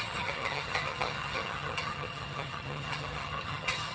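A metal spoon stirring instant yeast into warm water in a bowl: a soft, steady swishing with a few light clicks of the spoon against the bowl.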